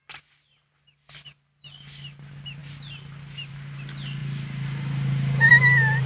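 Newly hatched Muscovy ducklings peeping in short, high, downward-slurred chirps, repeated about twice a second. Under them, from about one and a half seconds in, a low steady motor hum rises in level. A brief wavering higher tone comes near the end and is the loudest sound.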